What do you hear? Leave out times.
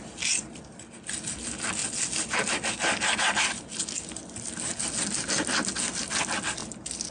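A large knife sawing back and forth through seared chicken breast, the blade rasping and scraping on the cutting board in runs of quick strokes with a couple of short pauses.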